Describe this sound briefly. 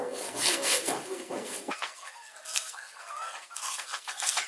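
Fabric rustling and crinkling as the elastic waistband of nylon shorts is gathered and pushed along a safety pin threaded through its casing.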